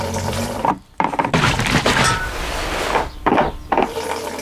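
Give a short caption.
Fuel pouring from a plastic jerry can into a moped's fuel tank, in a steady stream with a couple of brief breaks. Caps are twisted with a few clicks before and after the pour.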